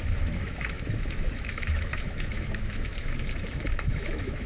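Underwater ambience picked up by a submerged camera: a muffled low rumble of water moving, with scattered faint clicks and crackles.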